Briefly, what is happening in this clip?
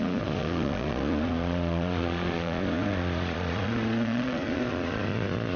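Harley-Davidson Fat Bob's 128ci Milwaukee-Eight V-twin, with a Two Brothers 2-into-1 exhaust, pulling hard on a chassis dyno.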